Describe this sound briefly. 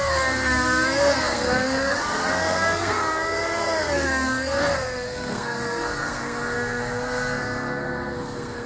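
Gaui NX4 radio-controlled model flying, its rotors whining and the pitch swinging up and down constantly as the throttle changes during manoeuvres.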